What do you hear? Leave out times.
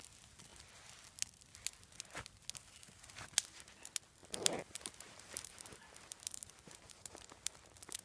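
Small open fire of dry twigs and branches crackling, with frequent sharp pops and snaps.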